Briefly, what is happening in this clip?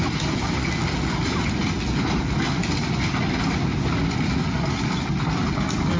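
A small narrow-gauge field-railway locomotive running as it moves along the 600 mm track, a low, steady sound.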